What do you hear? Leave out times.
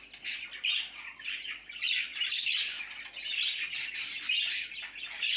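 Budgerigar calls.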